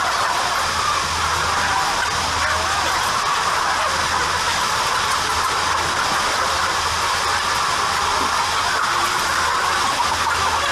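A large flock of white broiler chickens calling all at once, a dense, steady chatter of many overlapping cheeps and clucks, over a steady low hum.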